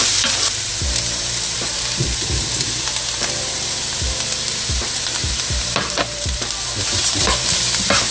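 Diced carrots, celery and onion sizzling steadily as they sauté in a skillet. A spoon stirs them, with now-and-then clicks and scrapes against the pan, more of them near the end.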